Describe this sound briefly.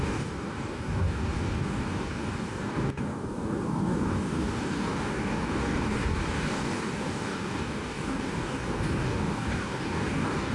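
Heavy sea surf surging and churning in a narrow rock chasm, with swells rising and falling and wind rumbling on the microphone.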